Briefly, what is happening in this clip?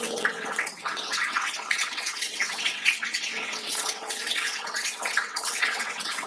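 Water falling fast into standing water, a steady, dense splashing made up of many small drops and splashes.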